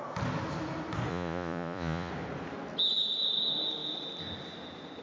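A referee's whistle gives one long, steady, high-pitched blast that starts suddenly about halfway through and slowly fades, over the low hubbub of the hall and a few dull thuds.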